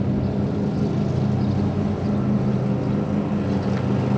Morasko - lawn-mowing
a man mowing a lawn on a tractor. engine roar, clatter of stick and rocks hitting the blade. birds take over as soon as he leaves.